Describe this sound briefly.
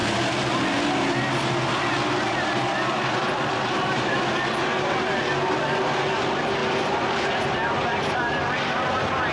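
A field of dirt-track modified race cars running laps together, several V8 engines revving up and down at once as the cars go into and out of the turns.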